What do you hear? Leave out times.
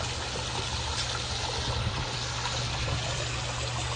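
Koi pond waterfall trickling steadily into the pond.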